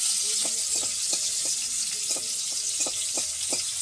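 Food sizzling in hot oil in a wok, with a metal spatula repeatedly scraping and knocking against the pan as it is stirred, a few strokes a second.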